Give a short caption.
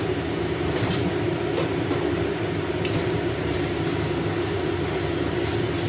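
A wooden spatula scrapes and taps against a stainless steel wok as thick curry paste is stirred and fried.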